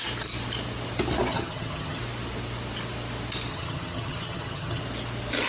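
Chopsticks clicking lightly against a white plate as food is picked up: a few short clicks soon after the start, a softer one a little later, and a couple near the end, over a steady low hum.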